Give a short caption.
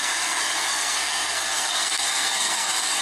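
Class 150 Sprinter diesel multiple unit pulling away, its running noise steady and slowly fading, with a high whine that rises slowly in pitch.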